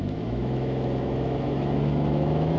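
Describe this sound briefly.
Suzuki Alto Turbo RS's 660 cc turbocharged three-cylinder engine, heard from inside the cabin, pulling away from a stop.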